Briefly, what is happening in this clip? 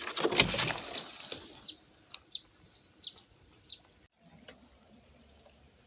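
Birds chirping in short, sharp, falling calls over a steady high insect buzz.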